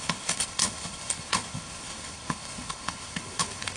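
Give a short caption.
Tableware being handled on a wooden stick table: scattered light knocks and clicks as a knife, a wooden kuksa cup and a tall can of lager are moved and set down. A tall can of lager is opened and the beer poured into the wooden kuksa.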